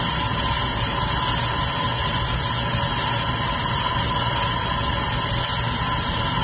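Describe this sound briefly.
Red metal electric fan running steadily: an even rush of air over a motor hum, with a constant high tone.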